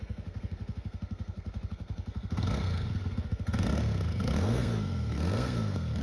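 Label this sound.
motorcycle engine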